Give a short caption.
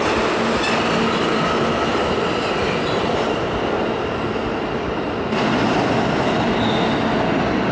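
R160 New York subway train pulling out of the station and running off into the tunnel: a steady electric hum and the rumble of the cars.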